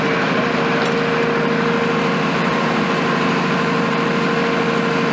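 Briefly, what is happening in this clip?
Caterpillar 340F crawler excavator running and travelling on its tracks: a steady engine and hydraulic drone with a held whine.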